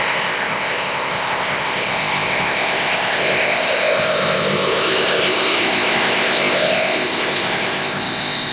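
A utility jeep driving past on a paved road: engine and tyre noise slowly growing louder, peaking about six and a half seconds in, then fading as it goes by.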